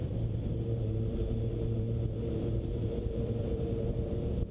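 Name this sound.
motorcycle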